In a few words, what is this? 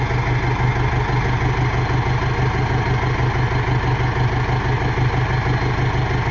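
tractor engine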